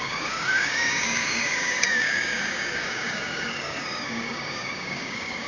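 Electric drive motor and gearbox of a radio-controlled model truck whining under throttle, the pitch rising quickly in the first second, holding, then sinking slowly. A single sharp click about two seconds in.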